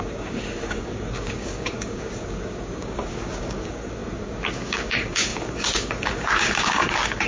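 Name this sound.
plastic bag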